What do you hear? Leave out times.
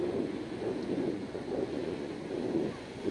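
Wind buffeting the microphone of a camera riding on a moving bicycle: a continuous rushing noise that swells and dips, with road and tyre noise under it.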